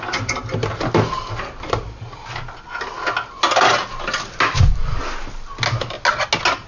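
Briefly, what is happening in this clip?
A stiff guide wire and hands working inside a van's plastic-trimmed rear quarter panel, giving irregular scraping, rubbing and clicking as the wire keeps catching on an obstruction inside the panel.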